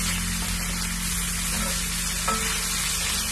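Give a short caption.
Diced pork sizzling as it fries in a hot cast-iron skillet, stirred with a wooden spatula, with a few light clicks of the spatula against the pan.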